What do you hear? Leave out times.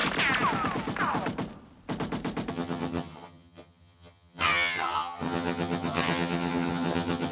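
Belt-fed machine gun firing long rapid bursts with short breaks, mixed with other gunfire.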